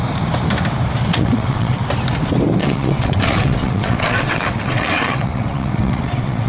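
Manual wheelchair being taken apart: sharp clicks and a spell of metal clatter and scraping about halfway through as the rear wheels come off and are stacked on the frame. A steady low rumble runs underneath.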